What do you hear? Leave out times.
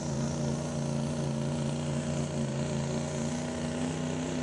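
Turbocharged diesel pickup truck at full throttle, pulling a weight-transfer sled.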